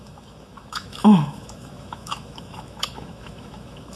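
A person biting and chewing a crispy fried chicken drumstick close to the microphone: scattered small crunches and mouth clicks. About a second in, a short hum that falls in pitch is the loudest sound.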